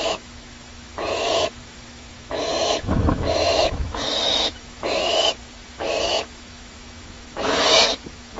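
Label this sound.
barn owl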